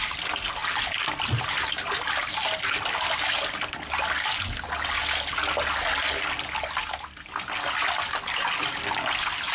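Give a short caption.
Water sloshing and splashing in a basin as gloved hands rub and swish thin raw potato slices to wash them, in an irregular, fluctuating splashing.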